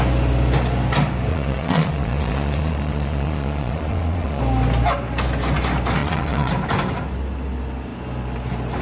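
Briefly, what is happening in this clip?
Hitachi ZX120 crawler excavator's four-cylinder diesel engine running at a steady speed, with a low, even hum.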